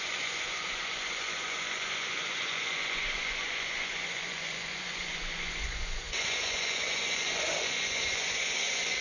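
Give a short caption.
Foam cannon on a Sun Joe electric pressure washer spraying foam onto vinyl siding: a steady hiss of spray.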